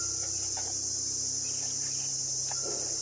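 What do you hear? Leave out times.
Insects buzzing in a steady high-pitched drone.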